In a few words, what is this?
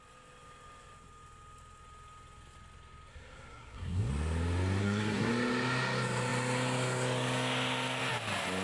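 car engine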